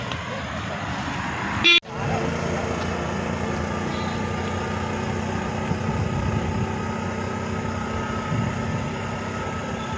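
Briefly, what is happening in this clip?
Road traffic on a city street: motor vehicles running past in a steady wash of engine and tyre noise.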